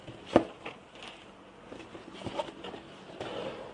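Cardboard shoe box being handled and set down on a table: one sharp knock about half a second in, then a few lighter taps and a soft rustle of cardboard and paper.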